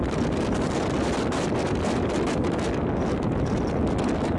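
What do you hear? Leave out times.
Storm-force wind blasting across the phone's microphone on an open ferry deck: a loud, unbroken rush of wind noise.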